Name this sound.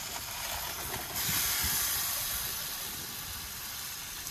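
insect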